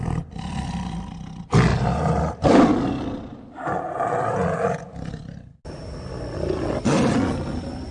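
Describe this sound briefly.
Animal calls.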